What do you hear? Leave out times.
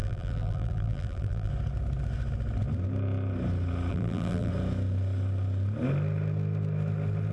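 Jet ski engine running at speed, its pitch dipping and rising with the throttle, over water rushing and splashing against the hull.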